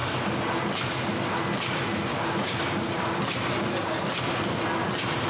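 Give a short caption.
Automatic horizontal powder and liquid sachet filling and packaging machine running under test.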